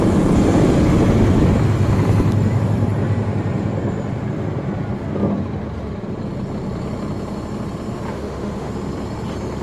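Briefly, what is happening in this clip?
Caterpillar C13 diesel engine of a NABI transit bus heard from on board, with its cooling fans off.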